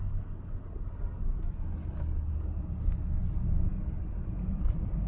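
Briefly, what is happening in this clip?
Renault Mégane Coupé's engine and tyre noise heard from inside the cabin: a steady low drone.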